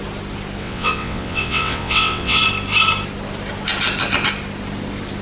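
Metal parts of an antique coffee grinder scraping and ringing against each other as its housing and burr shaft are taken apart. This is followed about three and a half seconds in by a quick run of about six sharp clicks.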